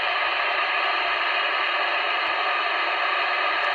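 Steady hiss of static from an FM CB radio's speaker with the squelch open, and no voice coming through.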